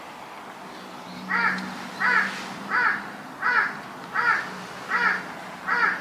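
A crow cawing seven times in an even series, a little faster than one caw a second.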